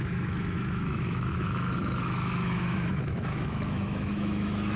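Champion 3400/3100-watt inverter generator running steadily, growing a little louder toward the end.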